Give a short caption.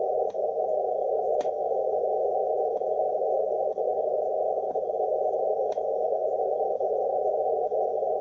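Icom IC-7610 receiver hiss on the 40 m band, heard through its narrow CW filter. Faint clicks come in the audio here and there.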